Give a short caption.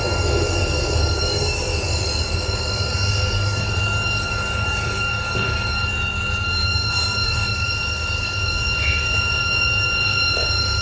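Crossflow membrane filtration machine running steadily: a constant low hum with a steady high whine from its motor.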